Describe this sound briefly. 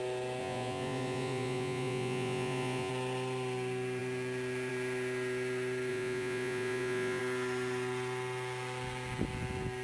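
Electric motor and propeller of a small RC flying-wing plane hovering nose-up in a prop hang: a steady buzzing whine made of several pitches, sliding up and down as the throttle is worked.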